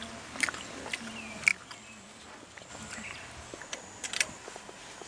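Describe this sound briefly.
Scattered light clicks and knocks.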